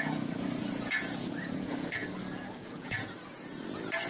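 Sledgehammer blows on a cast-iron engine block: sharp metallic strikes about once a second, with a quicker cluster of clanging hits near the end that ring briefly.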